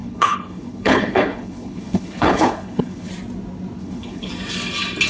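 Ceramic treat jar's lid clinking against the jar as it is lifted off and set down: four sharp clinks in the first two and a half seconds. Then a rustle of hard baked dog treats as a hand scoops them out of the jar.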